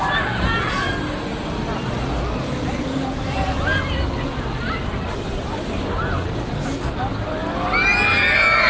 Voltairestr, Weihnachtsmarkt - Revolution
07.12.2008 17:30 Weihnachtsmarkt, Rummelplatz, gefährliches Fahrgeschäft namens Revolution... / christmas market, dangerous fun ride called Revolution
Berlin, 7 December